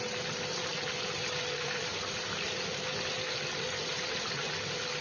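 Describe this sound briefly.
Crumb-coated prawns deep-frying in hot oil in a pan: a loud, steady sizzle with fine crackling.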